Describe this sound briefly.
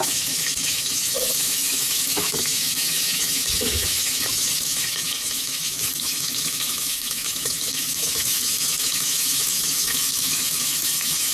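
Pork curry bubbling in a pot as a wooden spoon stirs it.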